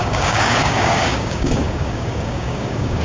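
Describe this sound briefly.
Thin paper napkin rustling and crinkling as it is unfolded and smoothed flat by hand, in a few soft bursts.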